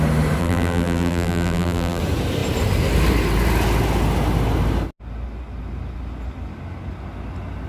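Intercity buses and a truck passing close on the road: steady engine drone and tyre noise. About four and a half seconds in it cuts off suddenly to a quieter, more distant traffic hum.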